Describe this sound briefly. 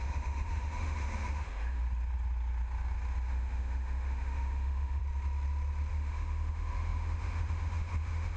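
Racing go-kart running at speed around an indoor track, its pitch rising and falling with the straights and corners, over a heavy low rumble on the onboard microphone.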